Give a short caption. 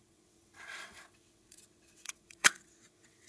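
Small plastic containers and a metal lipstick case being handled and opened over a glass dish.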